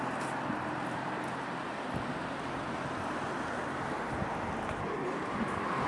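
Outdoor street ambience: a steady wash of road traffic noise.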